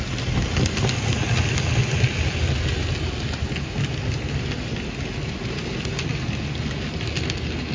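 Model freight train rolling past on its track: a low, steady rumble with a faint crackle and a few scattered clicks.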